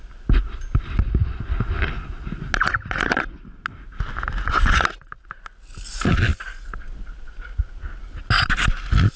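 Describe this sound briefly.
Ropes, carabiners and harness hardware scraping and knocking against a yacht's mast and rubbing over the body-worn camera during a mast climb.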